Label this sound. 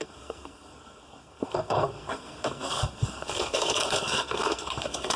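handling noise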